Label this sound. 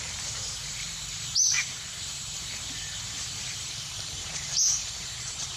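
animal call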